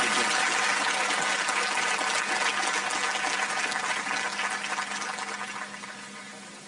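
Applause from a crowd, starting at once and dying away over about six seconds, with a faint steady hum underneath.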